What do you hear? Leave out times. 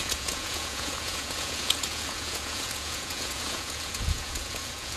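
Steady rustling hiss of leaves in a fruit tree, with scattered small clicks and snaps of twigs as the branches are worked.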